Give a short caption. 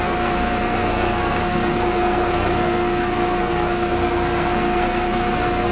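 Steady running noise inside a standing Karosa B961E articulated city bus, its engine idling, with two steady whining tones, one an octave above the other, over an even hum.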